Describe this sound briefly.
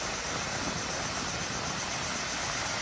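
Surf breaking and washing up a sandy beach in a steady roar that swells and eases with each wave, with wind rumbling on the microphone.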